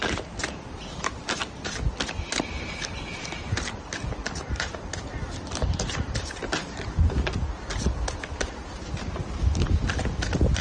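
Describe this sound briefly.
A deck of tarot cards being shuffled and handled by hand: irregular light clicks and flicks of the cards.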